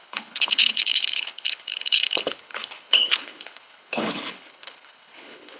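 Metal teaspoon clinking rapidly against a glass mug of milk as it stirs and scoops foam, about two seconds of quick clinks, then a few separate taps on the glass. A duller knock about four seconds in.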